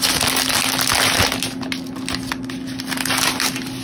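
Clear plastic zip bag crinkling as it is handled and opened. The rustling is densest in the first second and a half, then falls to fainter rustles and small clicks.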